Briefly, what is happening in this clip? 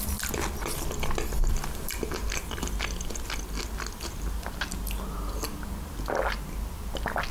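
Close-up mouth sounds of a person biting and chewing a shawarma wrap: crackly bites through the flatbread, with wet chewing clicks.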